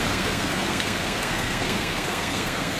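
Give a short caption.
Steady rain falling, an even hiss of many drops.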